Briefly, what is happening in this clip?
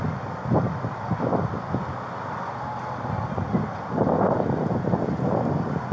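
Street background of idling vehicles with wind and rubbing on a body-worn camera's microphone.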